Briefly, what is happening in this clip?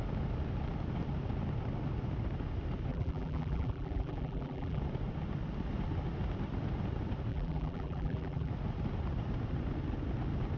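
Helicopter in flight: a steady, loud rush of rotor and engine noise that holds level without change.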